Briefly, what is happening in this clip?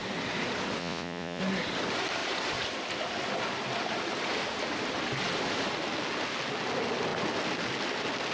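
Steady hiss of heavy rain and wind in a squall, heard from aboard a small sailboat.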